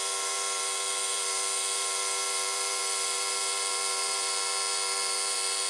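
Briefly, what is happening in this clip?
AC TIG welding arc on aluminum from an HTP Invertig 221 at about 218 amps: a steady, high-pitched electric buzz.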